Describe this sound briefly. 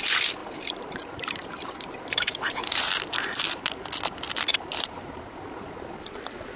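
Water splashing in short bursts, with a few sharp clicks, as hands work in a shallow stream.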